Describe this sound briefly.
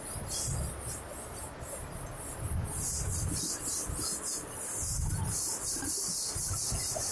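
Whiteboard duster rubbing across a whiteboard in quick back-and-forth strokes, a soft scrubbing hiss.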